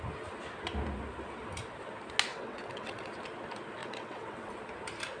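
Light clicks and taps of hard plastic toy parts being handled and fitted together, the sharpest about two and a half seconds in, over a steady background hiss. The sound cuts off suddenly near the end.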